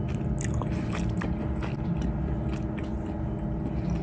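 A person chewing a mouthful of spaghetti close to the microphone: faint, wet mouth clicks and smacks, one slightly louder about one and a half seconds in.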